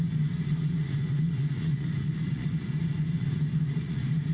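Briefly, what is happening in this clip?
Electroacoustic drone from a live sound-art piece built from recordings of a morgue, a crematorium and a dissection: a loud, steady low rumble with a thin high tone held above it, unchanging throughout.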